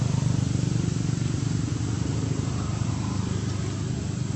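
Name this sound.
background rumble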